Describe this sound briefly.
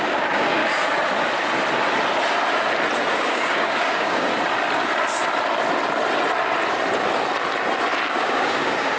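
Mil Mi-8-type twin-turbine helicopter flying past low overhead.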